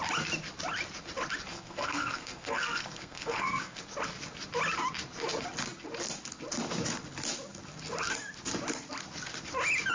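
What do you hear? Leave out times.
Several guinea pigs gnawing at the hard rind of a whole pumpkin: a scatter of sharp crunching bites all through.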